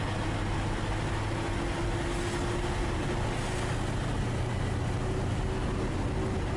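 KamAZ diesel truck heard from inside its cab while cruising at highway speed: a steady engine drone mixed with road and tyre noise, with a faint thin whine that edges slightly up in pitch.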